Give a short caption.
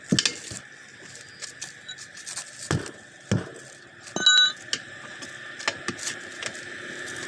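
Steel tyre levers knocking and scraping against a tractor's steel wheel rim as the tyre bead is prised over it: scattered clinks and knocks.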